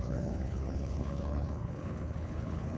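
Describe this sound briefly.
An engine running, its pitch rising and falling as the throttle opens and closes, over a steady low drone.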